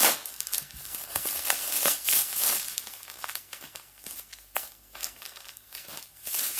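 Plastic mailing bag and bubble wrap crinkling and rustling as a parcel is slit open and the bubble-wrapped package is pulled out and handled, uneven, with a few sharper crackles.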